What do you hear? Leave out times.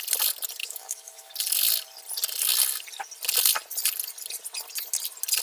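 Quilted fabric rustling and crinkling in irregular bursts as it is handled and shifted under a sewing machine's presser foot, with scattered small clicks.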